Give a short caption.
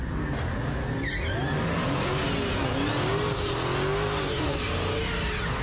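Car tires squealing, the squeal wavering up and down in pitch, over a steady engine note.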